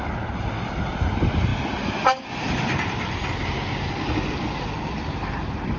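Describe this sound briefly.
Interstate traffic: semi-trucks passing one after another, their engine and tyre noise swelling and fading.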